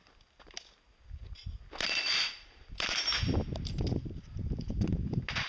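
Three gunshots: two about a second apart, then a third some two and a half seconds later, with a low rumble between the second and third.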